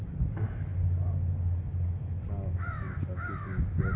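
A bird calling three times in quick succession near the end, each call a short, harsh, arching note.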